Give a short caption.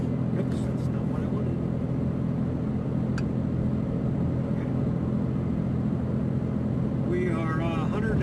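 Steady engine and tyre drone heard inside a vehicle's cabin while cruising on a highway.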